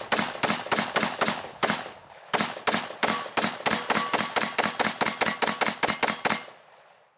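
AR-15 rifle fired rapidly in semi-automatic, about four to five shots a second: a string of about eight shots, a brief pause, then about twenty more. Hit steel plate targets ring through the middle of the second string.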